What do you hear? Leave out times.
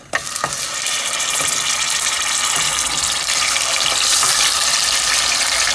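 Hot oil in a cooking pot sizzling and crackling as butter and bay leaves fry in it. After two small knocks.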